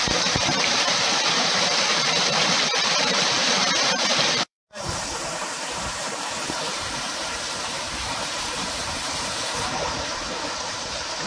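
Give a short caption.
Small waterfall pouring into a rock pool: a steady rush of falling water.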